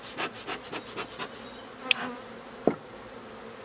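Honeybees buzzing around an opened hive while a bee smoker's bellows puffs smoke over the frames in a quick run of short strokes during the first second and a half. A sharp click comes about two seconds in and a short knock a little later.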